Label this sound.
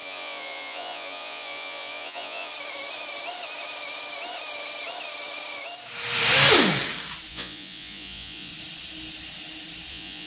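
air grinder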